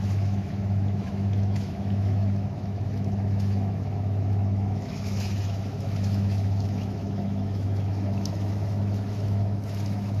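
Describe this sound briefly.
Boat engine running at a steady speed, a deep, even drone with water and wind noise over it.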